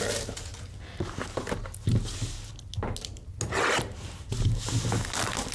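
Cardboard trading cards (2022 Panini Chronicles football cards) being handled: cards sliding and rubbing against each other, with a sharp swish at the start and another about three and a half seconds in, and a few light taps between.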